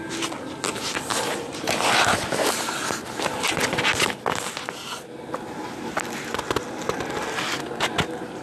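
Kinetic sand being squeezed, lifted and crumbled by hand: soft irregular crackling with scattered sharp clicks, busiest about one and a half to four and a half seconds in.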